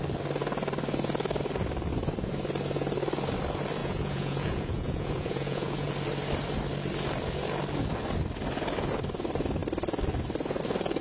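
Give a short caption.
Boeing AH-64E Apache attack helicopter's twin GE T700 turboshaft engines and four-blade main rotor running as it lifts off and hovers low.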